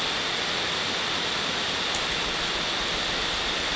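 Steady hiss of the recording's background noise, room tone with no distinct events apart from a couple of very faint ticks.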